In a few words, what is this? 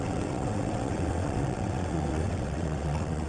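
truck engine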